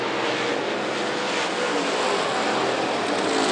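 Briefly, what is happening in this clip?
Several dirt-track race car engines running hard around the oval, their pitch rising and falling as the cars lift off for the corners and accelerate down the straights.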